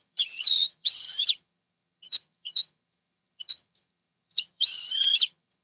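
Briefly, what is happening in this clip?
European goldfinch singing: after a short pause, drawn-out warbling phrases that waver in pitch, with short single call notes between them, over a faint steady low hum.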